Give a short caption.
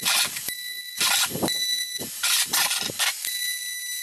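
MIG welding on steel tube.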